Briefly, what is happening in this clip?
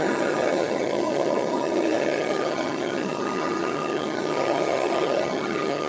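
Kirby Heritage II Legend upright vacuum cleaner running steadily with a constant whine as it is pushed over the floor.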